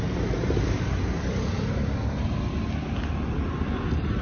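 Steady roadside traffic noise from vehicles passing on the road, with a heavy low rumble.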